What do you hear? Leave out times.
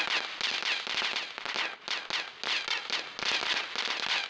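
Epic Fireworks Crazy Crickets, a small ground firework, burning with its gold crackle effect: a dense, continuous run of sharp crackling pops that keeps going.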